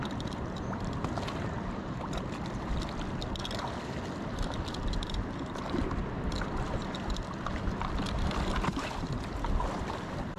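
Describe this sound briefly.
Waist-deep surf water sloshing and lapping around a wading angler, with wind on the microphone; many small splashes crackle through it.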